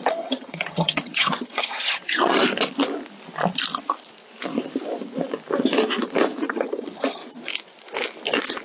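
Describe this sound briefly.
Close-miked eating sounds: a person chewing and smacking mouthfuls of soft chocolate cream cake, with many irregular small wet clicks.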